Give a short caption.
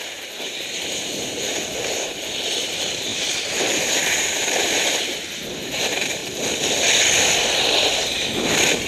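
Skis sliding and carving on groomed snow: a scraping hiss that swells and eases with the turns.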